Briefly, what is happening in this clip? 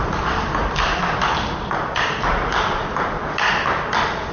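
Table tennis rally.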